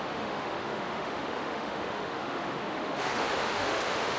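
Steady outdoor rushing hiss with no distinct events. About three seconds in it cuts abruptly to a louder, brighter hiss.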